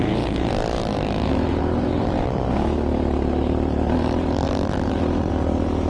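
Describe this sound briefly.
Single-cylinder engine of a 2019 Yamaha Raptor 700R sport quad with an aftermarket Monster exhaust, heard from on board while riding. The engine note rises and falls with the throttle.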